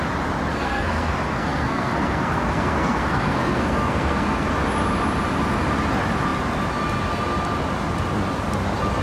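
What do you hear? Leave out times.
Steady city traffic noise: a constant low rumble and rush of passing vehicles.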